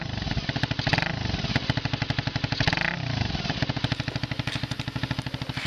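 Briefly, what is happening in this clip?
A 1975 Yamaha TZ750's inline-four two-stroke racing engine is revved again and again, its pitch sweeping up and down with one short steady hold.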